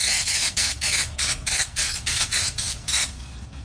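3M Super 77 aerosol spray adhesive being sprayed in a quick series of short hissing bursts, about three a second, onto a flat panel. A single sharp knock sounds just before the end.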